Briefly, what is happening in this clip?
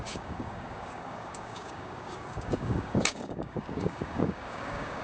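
A Jeep Grand Wagoneer's door being worked by hand.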